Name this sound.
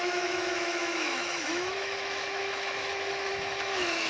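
RC excavator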